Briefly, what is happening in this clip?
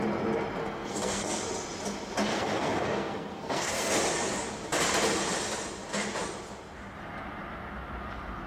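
Heritage W-class tram passing close by: a steady motor hum.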